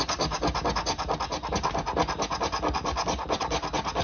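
A coin scraping the scratch-off coating from a paper lottery ticket in rapid, steady back-and-forth strokes, uncovering the play spots.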